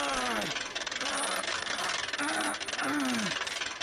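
Hand crank being turned, a loud fast mechanical rattle. Over it come three short voice-like groans that fall in pitch: one at the start, two more about two and a half and three seconds in.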